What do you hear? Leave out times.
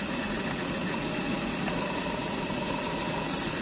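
Steady high-pitched trilling of crickets in the evening, with a flying insect whining close by now and then, its pitch wavering.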